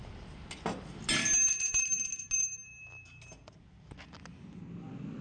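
Small brass hand bell (puja bell) struck once, ringing with a clear high metallic tone for about a second and a half before dying away, after a few light knocks of handling.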